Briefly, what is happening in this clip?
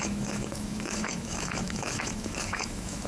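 Mouth chewing a sushi roll close to the microphone.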